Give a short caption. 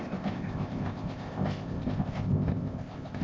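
Narrow-gauge train of open wooden passenger carriages clattering over the rail joints as it passes and draws away.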